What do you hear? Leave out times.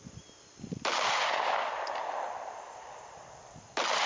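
A single AR-15-style rifle shot, cut off short.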